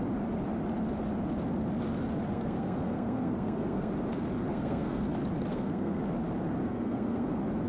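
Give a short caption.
Zero-turn riding mower's engine running steadily.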